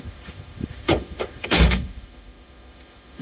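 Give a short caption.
Cab door of a Hitachi ZX-30 mini excavator being handled.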